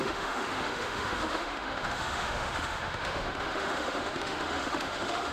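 Sur Ron X electric dirt bike riding over a loose, rocky trail: a steady rush of wind and tyre noise over gravel and stones.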